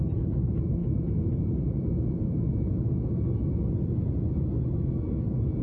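Steady cabin noise of a Boeing 737 MAX in flight: engine and airflow rumble heard from inside the cabin, with a faint steady whine over it.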